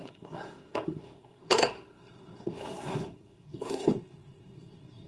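A plastic Honda GX-series recoil starter being handled on a wooden bench: a sharp knock about one and a half seconds in, then two short scraping rubs and a few small clicks.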